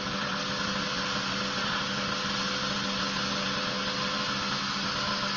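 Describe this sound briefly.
Pressure washer running steadily: a constant engine hum under a hissing water spray.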